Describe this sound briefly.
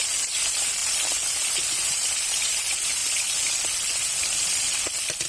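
Pieces of bele (goby) fish frying in hot mustard oil in an aluminium wok.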